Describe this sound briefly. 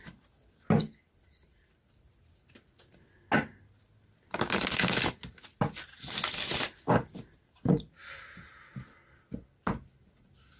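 A deck of oracle cards being shuffled by hand in three bouts, with scattered short taps of cards between the shuffles.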